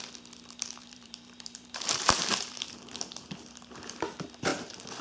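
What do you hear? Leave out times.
Crinkling and rustling of a plastic bubble-wrap bag being handled and pulled open, in irregular bursts with short pauses.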